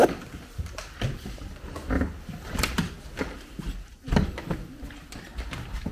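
Scattered soft footsteps and knocks on a wooden parquet floor, irregular and quiet.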